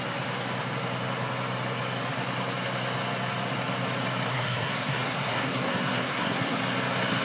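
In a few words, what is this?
snowmobile engine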